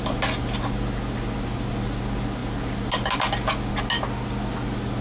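Spatula stirring thick curry sauce in a stone-coated frying pan, with a few light clicks and knocks against the pan near the start and again around three to four seconds in, over a steady low hum.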